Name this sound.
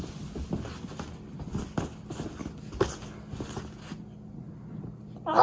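child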